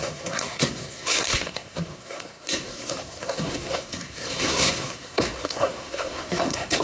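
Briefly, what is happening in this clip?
A steel ladle stirring and scraping gram flour as it fries in oil in a metal pot, with frequent clinks of the ladle against the pot over a light sizzle, as the besan is roasted to dark brown.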